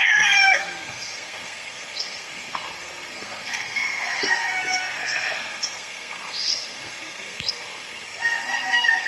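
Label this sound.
rooster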